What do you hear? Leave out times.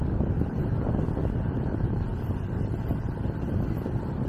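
Wind buffeting the camera's microphone on a moving electric bicycle, a steady low rumble.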